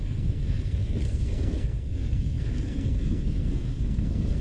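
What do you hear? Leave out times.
Wind buffeting an action camera on a mountain bike, with tyres rolling over a dirt jump trail.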